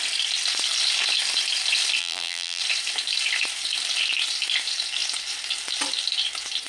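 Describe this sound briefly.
Hot oil sizzling and crackling in a wok on a gas burner, with a spatula scraping now and then.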